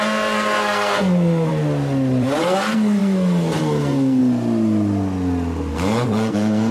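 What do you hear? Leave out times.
Red Renault hatchback's engine held at high revs while its driven tyres spin in a burnout, with the hiss of spinning rubber.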